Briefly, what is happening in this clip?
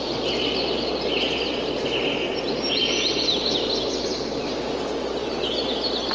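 Birds singing and calling in repeated short phrases over a steady rushing background noise.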